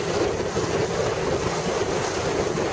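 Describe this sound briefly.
Steady rush of wind on the microphone and road noise from a motorcycle riding through a road tunnel, with the bike's engine running underneath.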